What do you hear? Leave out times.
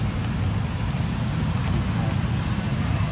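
Steady low rumble of wind buffeting the microphone outdoors, with a few faint high chirps.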